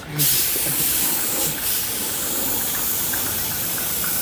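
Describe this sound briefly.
Compressed-air paint spray gun hissing steadily as paint is sprayed onto a scooter body panel.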